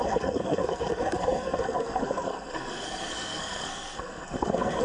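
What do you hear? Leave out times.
Scuba diver breathing through an open-circuit regulator underwater.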